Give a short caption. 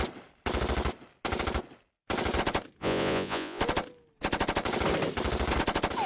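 Gunfire from rifles and automatic weapons. A few single shots come first.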